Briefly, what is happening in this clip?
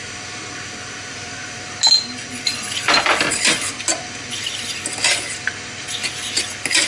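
Metal fork stirring cod and prawns in a stainless steel pot.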